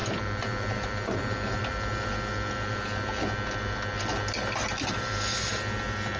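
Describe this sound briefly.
Steady low electrical hum from running bench equipment, with a few faint clicks and taps from handling.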